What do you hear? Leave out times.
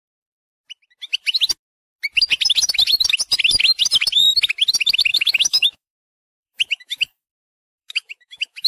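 European goldfinch singing.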